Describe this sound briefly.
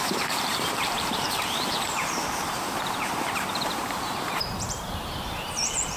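Footsteps of a man walking in boots along a stone path and across grass, with small birds chirping. The background changes abruptly a few times as one shot gives way to the next.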